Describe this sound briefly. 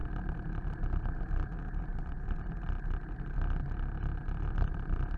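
BMW R 1250 GS Adventure's boxer-twin engine running at low speed while the motorcycle climbs a cobblestone street, with a continuous rumble from the tyres on the cobbles.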